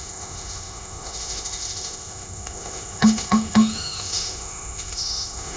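A steady high-pitched insect chorus. Just after three seconds in come three quick sharp clicks, followed by a short arching bird chirp.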